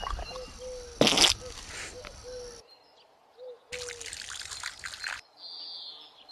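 Water poured from a copper jug, splashing and trickling into cupped hands and onto a face being washed. Short repeated chirps come in the first half, and the sound drops to near silence twice.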